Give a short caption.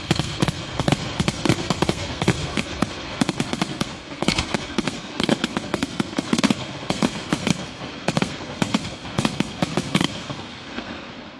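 Aerial fireworks display.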